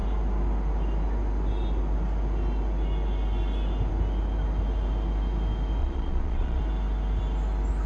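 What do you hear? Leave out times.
Alco WDM-3D diesel-electric locomotive's engine running with a steady drone as it hauls a passenger train slowly towards the listener, smoking heavily.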